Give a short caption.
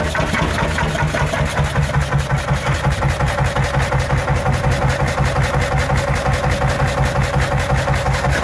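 Storebro Samson 35 HP single-cylinder two-stroke hot-bulb oil engine running with a steady, even beat of firing strokes.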